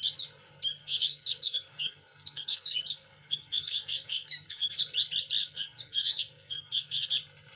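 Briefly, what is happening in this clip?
Two fledgling sooty-headed bulbuls (kutilang) giving begging calls while being hand-fed.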